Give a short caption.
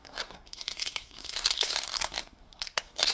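A thin foil blind bag being torn open and crumpled by hand.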